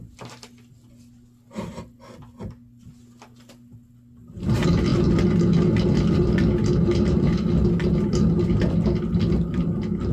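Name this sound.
paint spinner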